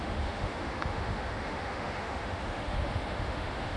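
A river rushing over rocks makes a steady, even rush of water, with wind rumbling unevenly on the microphone.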